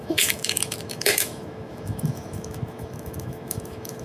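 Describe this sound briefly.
Gold-tone metal bangle bracelet and its dangling charm clinking in the hands as it is handled for measuring.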